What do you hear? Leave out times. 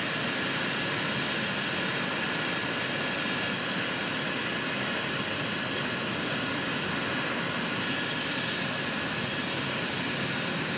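Medical helicopter's turbine engines running steadily on the ground.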